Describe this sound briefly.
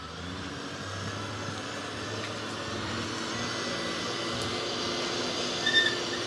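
Diesel engine of a semi truck hauling a shipping-container trailer running steadily under load as the rig creeps up a steep street.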